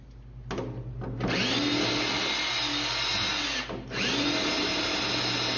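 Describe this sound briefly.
Cordless drill running in three long bursts, its motor whine rising in pitch as it spins up each time.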